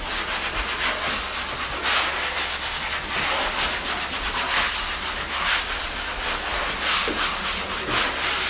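Sanding sponge rubbed by hand in quick back-and-forth strokes over dried drywall joint-compound patches: a rhythmic run of short hissing strokes, several a second.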